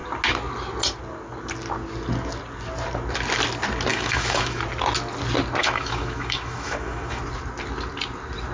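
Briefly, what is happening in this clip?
Close-miked eating sounds of two people eating chicken feet adobo by hand: wet lip-smacking, sucking and chewing with many small sharp clicks.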